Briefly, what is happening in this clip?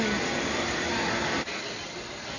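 Busy train-station concourse ambience.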